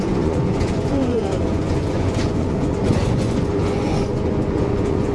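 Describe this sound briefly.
Inside a moving bus: the engine drones steadily over road and tyre noise, with a constant whine and occasional rattles.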